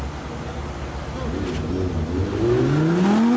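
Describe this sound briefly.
Lamborghini Gallardo's V10 idling at a standstill.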